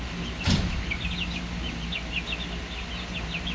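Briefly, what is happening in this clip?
Young chickens peeping and cheeping, many short high calls throughout, over a steady low hum.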